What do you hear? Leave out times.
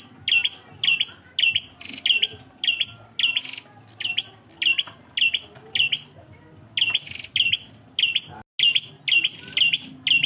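A single prenjak klawu calling.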